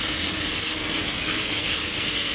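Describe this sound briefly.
Excavator-mounted hydraulic rock saw, its large circular blade cutting into bluestone, a steady grinding hiss over a steady low hum.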